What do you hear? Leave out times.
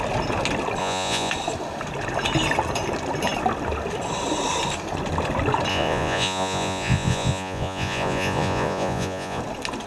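Underwater sound of a scuba diver breathing through a regulator.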